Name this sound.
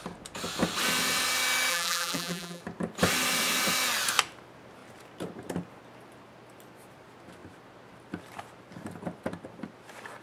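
electric screwdriver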